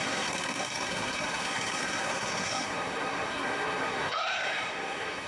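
A vehicle horn gives one short toot of about half a second, near the end, over the steady noise of passing traffic.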